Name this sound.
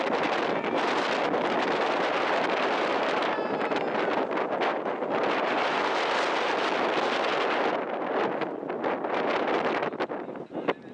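wind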